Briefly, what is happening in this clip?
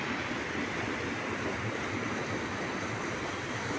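River whitewater pouring over rocks into a pool below: a steady, unbroken rushing noise.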